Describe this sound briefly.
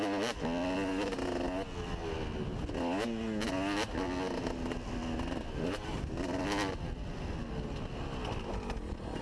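2003 KTM SX 250 single-cylinder two-stroke motocross engine, heard from a helmet-mounted camera, revving up and dropping back again and again as the rider opens and closes the throttle and shifts gear around the dirt track, with a constant low rumble underneath.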